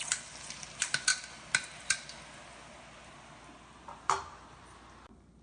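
Murukku dough frying in hot grapeseed oil in a steel pan: a steady sizzle with sharp crackles and pops over the first two seconds, then the sizzle thins. A single ringing metal clank comes about four seconds in.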